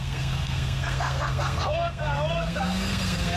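A motorcycle engine running at a steady idle, its revs rising about two and a half seconds in, with people talking over it.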